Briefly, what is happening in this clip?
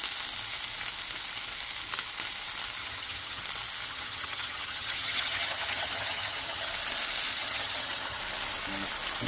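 Strips of cured pork sizzling in a hot nonstick frying pan: a steady frying hiss, with scattered light clicks of a utensil stirring in the pan.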